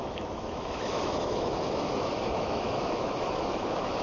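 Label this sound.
ocean surf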